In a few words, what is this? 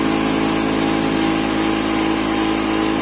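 air rifle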